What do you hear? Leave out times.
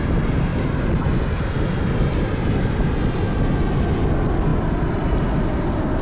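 Wind rushing over the microphone of a moving bicycle, a steady low rush.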